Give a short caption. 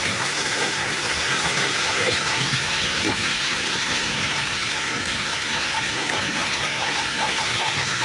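HO scale model freight train rolling past on the track.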